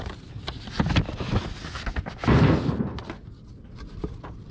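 Handling of paper and cardboard: a paper envelope and stiff card sheets shuffled and set down in a briefcase. There are a few sharp knocks, and a louder rustle about halfway through.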